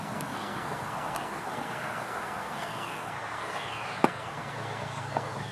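Birds calling with short, repeated falling whistled notes over a steady outdoor hiss, with one sharp click about four seconds in.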